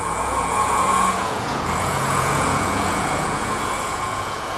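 A motor vehicle passing close by, its engine and road noise getting louder over the first second or two and then slowly fading.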